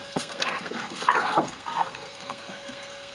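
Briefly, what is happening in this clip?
Dogs at play.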